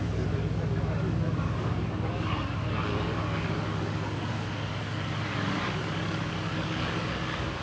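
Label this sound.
car engine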